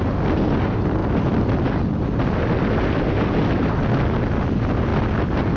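Steady wind rushing over the microphone of a UTV driving at speed on a sandy dirt track, with the vehicle's running noise underneath.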